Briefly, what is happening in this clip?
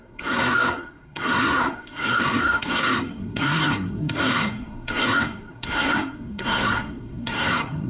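Handheld rotary tool with a sanding drum grinding a 5160 steel karambit.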